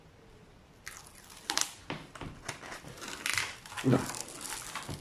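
Protective release paper being peeled back off the adhesive canvas of a diamond painting kit, crinkling and rustling in irregular crackles that start about a second in.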